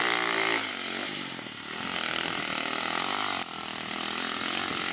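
Quad bike engine revving hard and easing off again and again as the ATV churns through mud. It is loudest for the first second, then drops and swells, with a brief dip a little past halfway.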